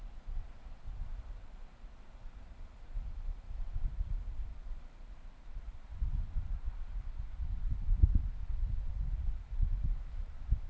Buskirk Ave, Pleasant Hill, CA, USA - Pleasant Hill Parking Lot
Ambient sounds of cars passing on the freeway adjacent to the parking lot of a Best Buy, shopping carts and cars passing by, and the sound of wind.
Recorded on a Zoom H4n.